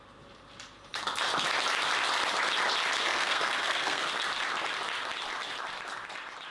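Audience applauding, breaking out suddenly about a second in and tapering off near the end.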